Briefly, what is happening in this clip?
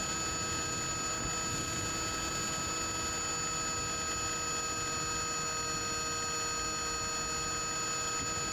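Small electric motor spinning an APC 6x4E propeller on an RC FPV wing, a steady whine at an unchanging pitch, heard from the onboard camera with wind rushing over it.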